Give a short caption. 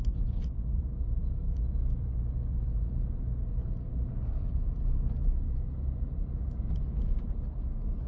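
Road and engine noise inside the cabin of a moving vehicle: a steady low rumble with small clicks and rattles now and then.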